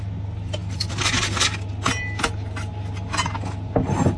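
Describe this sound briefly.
A knife taps repeatedly on a cutting board while raw chicken is cut, over a steady low hum.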